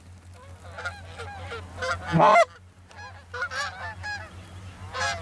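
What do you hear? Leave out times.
Canada geese honking and clucking.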